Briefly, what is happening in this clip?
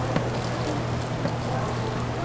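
Spicy noodles tossed in sauce by gloved hand in a stainless steel mixing bowl, with a few sharp metallic clinks of the bowl.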